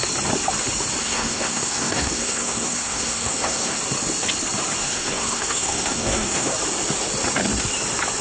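Steady high-pitched hiss of forest insects, with scattered faint clicks and knocks from cattle moving close by.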